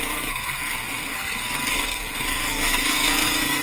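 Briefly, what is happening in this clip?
Enduro motorcycle engine running under the rider on a rough trail, its pitch rising and falling as the throttle is opened and eased, heard from a helmet-mounted camera.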